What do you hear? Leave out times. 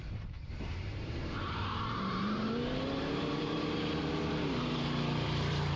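Small-block 350 V8 of a 1969 Chevy Nova revving hard through a burnout, one rear tire spinning and squealing on the asphalt.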